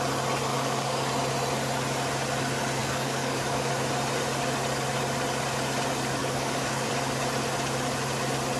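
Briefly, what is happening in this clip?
Combine harvester engine and machinery running steadily at constant speed, with a wide mechanical hiss over the engine tone.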